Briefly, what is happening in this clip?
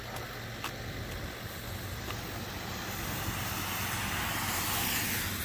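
Cars passing on a wet, slushy road, their tyres hissing on the wet pavement as each swells and fades.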